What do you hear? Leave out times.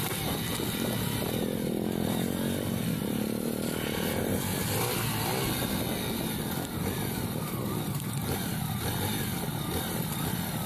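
Dirt bike engine running steadily while riding a rough trail, with the rattle and scrape of the bike over the ground.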